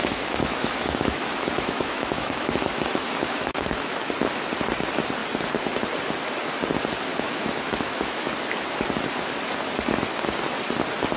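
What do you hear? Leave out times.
Steady rain falling: an even, dense crackle of drops hitting surfaces.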